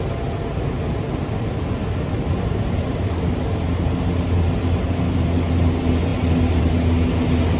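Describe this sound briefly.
Inside a running JR 205-series (3100 subseries) electric motor car.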